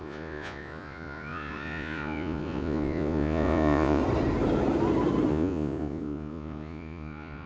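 A Banshee inverted roller coaster train (Bolliger & Mabillard) passes close overhead: its rumble swells to a peak about halfway through and then fades. Riders scream early on and again near the end.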